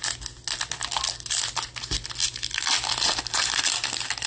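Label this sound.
card pack wrapper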